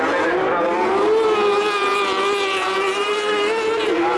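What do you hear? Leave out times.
Several kartcross buggies racing, their high-revving 600 cc motorcycle engines rising and falling in pitch through gear changes and corners.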